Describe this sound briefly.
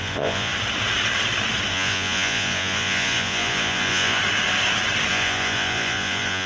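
Minced meat (keema) sizzling steadily in hot oil in a non-stick wok while it is stirred with a spatula.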